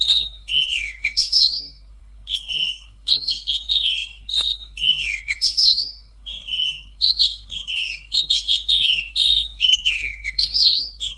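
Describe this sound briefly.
Oriental magpie-robin (kacer) singing loudly and without pause.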